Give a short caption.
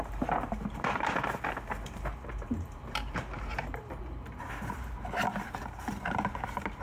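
Objects being handled at close range.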